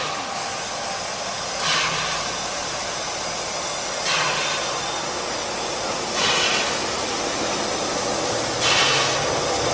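Puffing Billy's narrow-gauge NA class 2-6-2T steam locomotive 12A moving at a crawl with its cylinder drain cocks open. There is a steady hiss of steam, with a louder chuff of steam about every two seconds.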